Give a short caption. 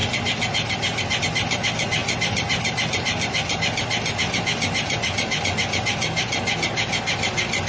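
Small toy motor running with a steady hum and rapid, evenly spaced clicking, as from a battery-powered flopping toy fish.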